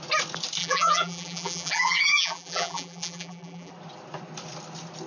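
Candy and chocolate wrappers crinkling as they are torn open by hand. Over this come four short high-pitched squealing cries, the longest and loudest about one and a half seconds in.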